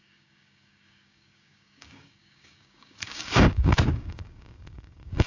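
A faint steady hum, then about halfway through a series of loud knocks and rubbing thumps right at the microphone, in two bunches, like the recording device being handled.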